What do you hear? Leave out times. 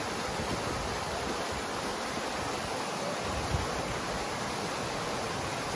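A plaza water fountain, dozens of vertical jets splashing into a shallow pool, making a steady, continuous rush of falling water.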